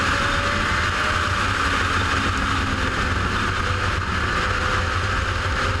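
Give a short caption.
Wind rushing over a GoPro on a sportbike at track speed, a heavy steady rush with a deep rumble. Underneath.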